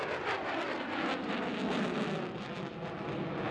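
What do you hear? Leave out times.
Jet noise of an F-35B Lightning II's single F135 afterburning turbofan as the fighter flies past overhead, a loud steady rush with sweeping shifts in tone as it passes.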